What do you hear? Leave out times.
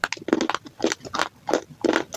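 Dry baked clay crunching and cracking: about a dozen sharp, irregular crunches in quick succession.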